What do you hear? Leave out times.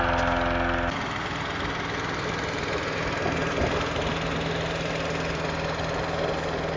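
Hovercraft engine and rear ducted propeller running steadily.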